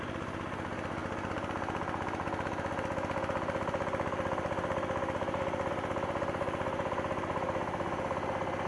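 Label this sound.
hand tractor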